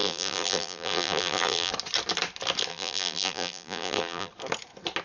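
Clear plastic blister packaging crinkling and crackling in a dense, irregular run as a small toy accessory is worked loose from it by hand.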